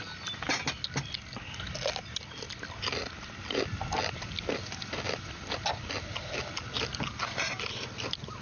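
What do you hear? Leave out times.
Close-up eating sounds: chewing and wet lip-smacking from people eating a noodle and seafood salad, with many short sharp clicks throughout.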